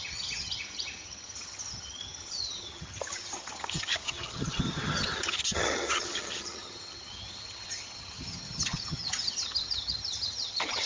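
Birds chirping and calling in short rising and falling notes, with a quick series of chirps near the end, over a steady thin high whine. A brief rustle builds around the middle and ends in a single sharp click.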